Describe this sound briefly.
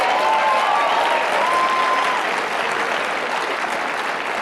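A large audience applauding, starting at once and slowly dying away.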